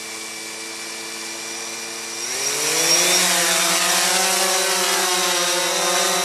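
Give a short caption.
DJI Phantom 4 quadcopter's propellers spinning at idle on the ground.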